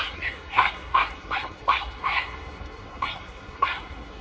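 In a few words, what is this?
dog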